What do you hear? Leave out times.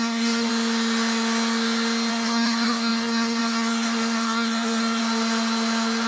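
Makita M9204 random orbit sander running at full speed, a steady motor hum, while an abrasive cleaning stick is held against its spinning 80-grit disc to clear the clogged finish dust from the paper.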